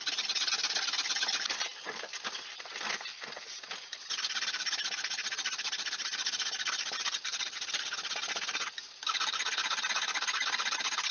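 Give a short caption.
Hand file rasping along a wooden axe handle to shape it, in quick back-and-forth strokes. The strokes come in several runs with short pauses between.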